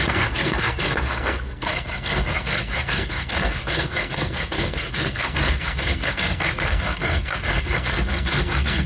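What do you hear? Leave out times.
A clay diya rubbed back and forth over the blades of a metal kitchen grater.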